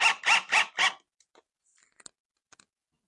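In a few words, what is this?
cordless drill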